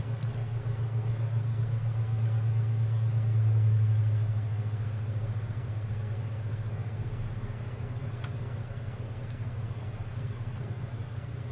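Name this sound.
hum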